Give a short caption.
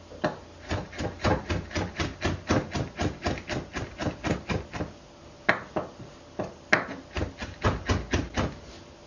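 Chef's knife chopping garlic on a wooden cutting board.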